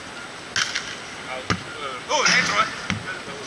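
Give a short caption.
A volleyball being struck during a beach volleyball rally: four sharp slaps of the ball off players' hands and arms.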